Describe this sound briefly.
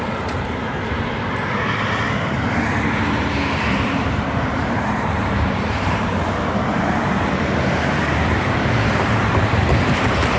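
Road traffic going by.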